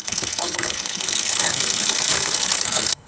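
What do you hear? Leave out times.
A 1920s Pathé 9.5mm home-movie projector, hand-cranked, running film with a fast, even mechanical clatter.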